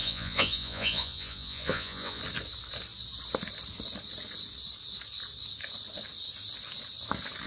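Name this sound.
insects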